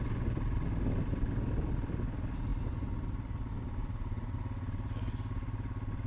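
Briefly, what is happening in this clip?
Motorcycle engine running steadily while riding along, heard from the rider's own bike with wind on the microphone.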